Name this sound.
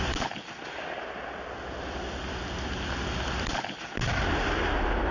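explosion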